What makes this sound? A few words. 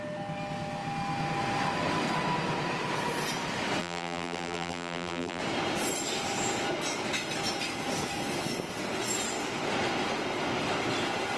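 freight train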